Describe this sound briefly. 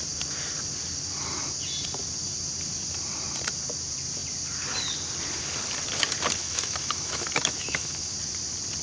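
Insects keep up a constant high-pitched buzz. Over it come scattered sharp snaps and rustles as dry twigs are handled and laid over a small kindling fire.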